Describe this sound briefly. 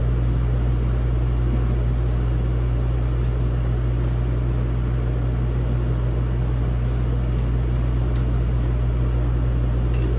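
Industrial sewing machine's electric motor humming steadily.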